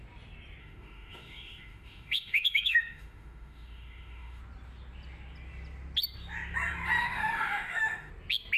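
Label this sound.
bulbul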